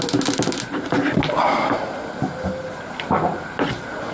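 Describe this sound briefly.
A thin strap rustling and slapping as it is pulled through and tightened into a knot around a small knife sheath, with scattered light clicks and taps from handling on the table.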